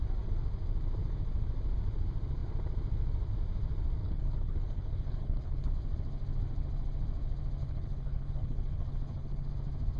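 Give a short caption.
Helicopter engine and rotor droning steadily, heard from inside the cabin in flight.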